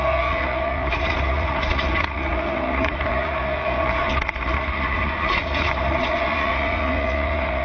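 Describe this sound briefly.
Rally car engine heard from inside the caged cabin, running hard at speed, its pitch rising and falling as the driver accelerates and shifts. Tyre and road noise sit underneath.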